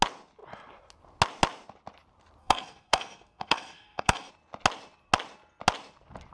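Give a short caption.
Rapid pistol fire from an STI Open-division competition pistol.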